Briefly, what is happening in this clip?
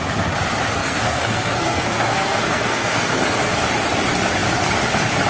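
Fountain water splashing steadily as thin jets fall into a stone basin.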